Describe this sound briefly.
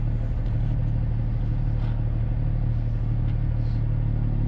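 Straight-piped Kenworth C500 truck's diesel engine pulling at low speed, heard from inside the cab.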